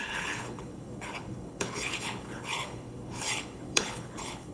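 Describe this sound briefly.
A spoon stirring thick berry sauce in a frying pan, with irregular scrapes and clinks against the pan.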